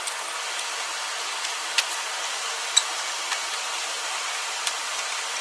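Steady hiss with a few faint, scattered clicks from a screwdriver working at the plastic air-intake duct and its clamps.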